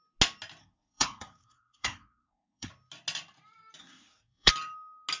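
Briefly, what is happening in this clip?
Hand-hammer blows on red-hot metal being forged into a dundun bell on a small anvil, each strike sharp with a short metallic ring.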